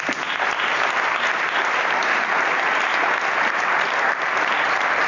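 Theatre audience applauding: dense clapping from a full auditorium that breaks out suddenly and holds steady.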